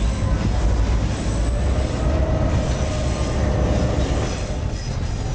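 Inside the cab of a moving EMD GP-series (Geep) diesel locomotive: the diesel engine and the wheels on the rails make a steady rumble. High-pitched squealing from the wheel flanges on a curve rides over it.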